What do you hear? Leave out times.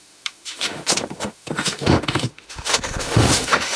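Small metal clicks and clinks of the steel parts of an antique wrench being handled and taken apart.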